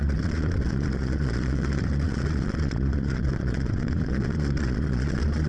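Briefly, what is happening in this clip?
A vehicle travelling at a steady speed: a continuous low rumble of road and wind noise with no changes.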